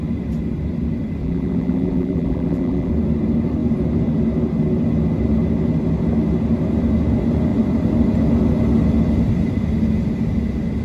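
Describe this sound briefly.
Cabin noise of a Boeing 737-700 on the ground: a steady hum of its CFM56-7B engines and air conditioning, with a faint steady high whine.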